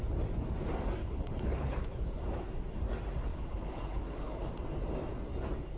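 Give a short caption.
Loud steady running noise of a passenger train coach heard from inside, wheels clattering and rumbling over the track as the train runs through a station.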